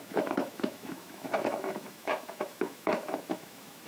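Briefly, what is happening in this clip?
Handling noises from a plastic moisture-absorber container and its cardboard box.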